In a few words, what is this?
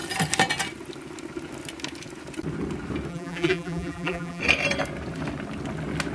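boiling pot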